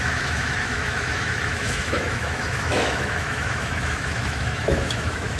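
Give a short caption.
Sliced onions and seared beef sizzling in a hot oiled pan as the onions are dropped in.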